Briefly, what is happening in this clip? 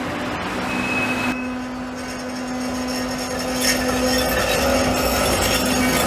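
Düwag TW6000 articulated tram running on street track, the wheels rumbling over the rails with short high-pitched wheel squeals several times as it takes curves.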